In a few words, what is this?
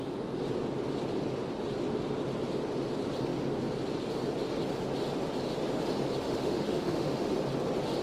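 glove rustle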